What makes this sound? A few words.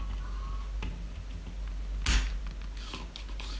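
desoldering pump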